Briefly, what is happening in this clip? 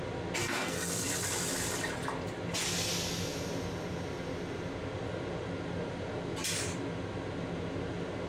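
Stainless-steel toilet on a Long Island Rail Road M7 railcar flushing.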